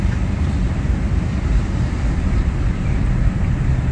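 Mazda car's engine idling, a steady low rumble heard from inside the cabin.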